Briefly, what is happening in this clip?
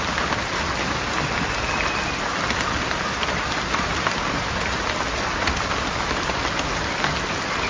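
Steady rain falling, an even hiss of drops.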